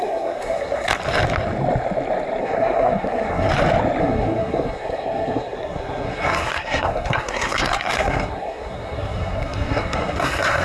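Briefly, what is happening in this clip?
Underwater sound picked up by a GoPro inside its waterproof housing: a muffled, steady rush of water sloshing and gurgling around the case.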